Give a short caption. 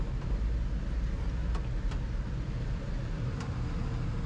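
Daihatsu mini pickup's engine running, heard from inside the cab, with scattered light ticks.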